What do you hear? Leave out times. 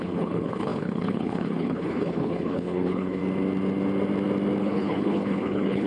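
Yamaha R1 inline-four engine running at low road speed with a steady note.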